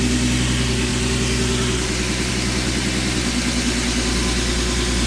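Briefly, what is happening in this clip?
Infiniti G37's 3.7-litre VQ37 V6 idling steadily, with its factory PCV system replaced by crankcase breather filters so that it no longer pulls vacuum on the crankcase.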